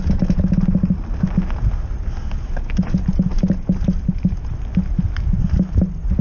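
Trek Roscoe 6 hardtail mountain bike rattling over rough trail: rapid, irregular knocks and clicks from the frame, chain and tyres over a low rumble.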